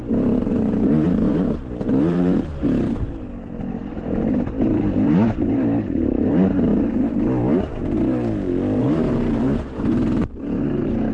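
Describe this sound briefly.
Enduro motorcycle engines revving up and down again and again.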